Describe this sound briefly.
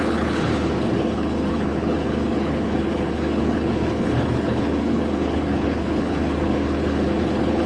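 The engine of a boat-mounted crane running steadily under load while it holds a lifted lock gate.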